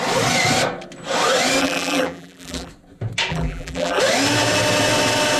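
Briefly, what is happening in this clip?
Cordless drill-driver working screws in a furnace's sheet-metal blower housing.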